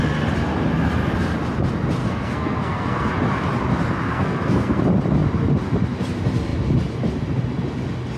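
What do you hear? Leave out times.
Long freight train of covered hopper wagons rolling past, its wheels clattering over rail joints with irregular sharp clanks over a steady rumble.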